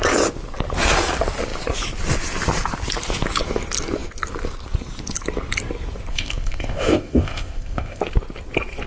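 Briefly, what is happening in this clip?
Close-miked eating of braised beef tendon.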